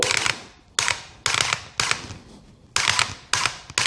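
Dry-fire trigger clicks from an AR pistol fitted with the Mantis Blackbeard auto-resetting trigger system, in quick groups of two or three with short gaps between, as the trigger is pressed shot after shot on several targets.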